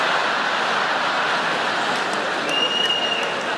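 Large stand-up comedy audience applauding and laughing in a steady wash of crowd noise. A short high whistle comes about two and a half seconds in.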